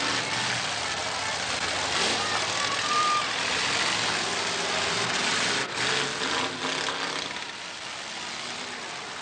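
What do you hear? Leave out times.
Demolition derby cars running and revving as they ram each other, with a few sharp crashes of metal on metal, over a steady din of crowd voices.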